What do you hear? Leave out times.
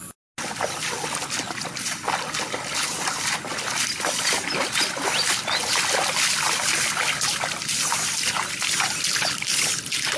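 Footsteps wading through shallow standing water.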